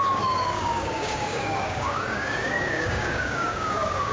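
Siren wailing: each cycle rises quickly in pitch, then falls slowly over a few seconds, with a new cycle starting about two seconds in. Steady crowd noise underneath.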